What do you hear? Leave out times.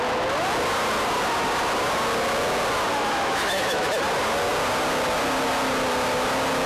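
Off-road race Trophy Truck's engine heard from inside the cab, its pitch rising and falling again and again as the throttle is worked over rough dirt, under a constant loud rush of road and wind noise.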